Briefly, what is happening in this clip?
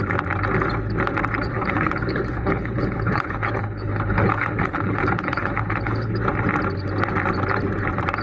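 Polaris RZR side-by-side's engine running at low speed as it crawls over a rocky trail, with frequent knocks and rattles from the vehicle jolting over the rocks.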